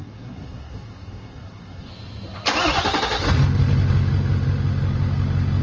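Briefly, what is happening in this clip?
Cummins 5.0-litre V8 turbodiesel in a Nissan Titan XD, remote-started with its exhaust straight-piped and the emissions system removed.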